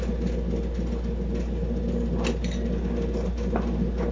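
Steady low hum with a few faint clicks of people eating with their hands: small mouth and chewing noises.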